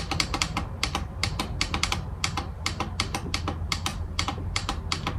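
Rapid, uneven light clicking, several clicks a second, of small buttons or keys being pressed.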